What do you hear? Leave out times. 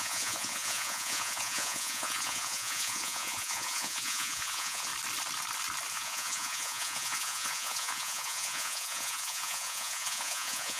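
A steady stream of water from an overhead hose pipe pouring and splashing down continuously onto a person washing beneath it.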